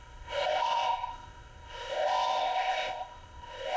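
Train whistle sounding a chord of several notes, blown three times. Each blast lasts about a second, the middle one longest, and each has a hiss of escaping steam over it.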